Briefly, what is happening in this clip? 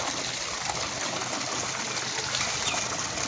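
Water gushing steadily out of a village hand pump's spout and splashing onto the wet ground, with nobody working the handle. The pump is overflowing on its own because heavy rain has raised the groundwater.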